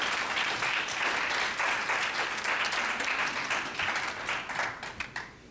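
Small audience applauding by hand, dying away about five seconds in.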